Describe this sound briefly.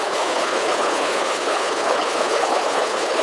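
Steady rush of river water pouring over a low weir and churning below it.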